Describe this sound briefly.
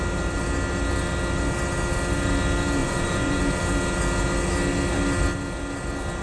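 Steady machine drone with several constant high whining tones and a lower hum that wavers on and off.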